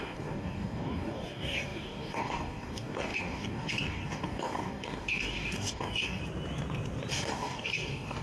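Tennis rally on a hard court: a string of sharp pops from racket strikes and ball bounces at an irregular pace, with short high squeaks between them.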